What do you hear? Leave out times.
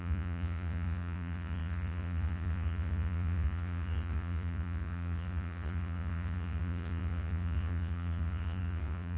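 Steady low outdoor rumble beside the sea, with a few faint bird chirps.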